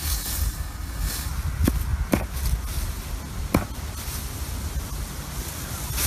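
Small hatchet chopping off the ends of birch twigs against a wooden chopping stump, trimming a bath broom: three sharp chops, two close together about two seconds in and one near four seconds.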